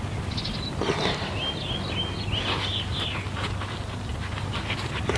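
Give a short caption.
Gloved hands rustling and pressing potting soil around seedlings in a planter.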